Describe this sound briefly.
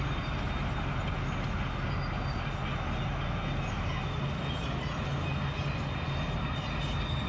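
A vehicle running steadily along a road: continuous engine and road rumble with a constant thin high whine.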